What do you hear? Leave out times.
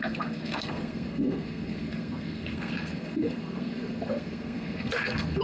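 Sea water lapping and slapping against a small boat's hull in irregular small splashes and drips, over a steady low hum.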